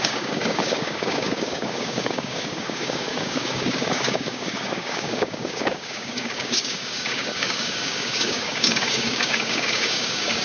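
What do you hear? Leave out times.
Snowmobile running at speed over a rough snow track on ice: steady engine and rushing noise with constant knocking and rattling as the machine and its towed wooden sled bounce over the bumps.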